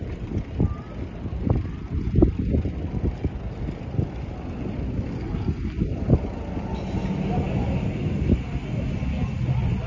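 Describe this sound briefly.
Wind buffeting the microphone of a camera on a moving bicycle, with rumbling road and tyre noise and small knocks from the ride.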